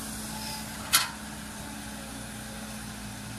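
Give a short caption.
Caterpillar tracked excavator's diesel engine running steadily as it digs.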